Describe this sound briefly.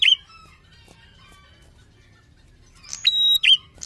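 A red-headed prenjak, an ashy tailorbird, singing.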